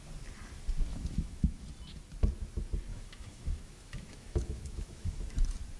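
Handling noise from a podium microphone being adjusted: irregular low bumps, knocks and clicks picked up by the mic.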